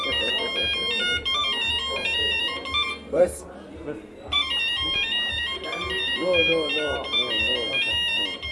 :jaramanah: :mazins sound gimmick: - twentysix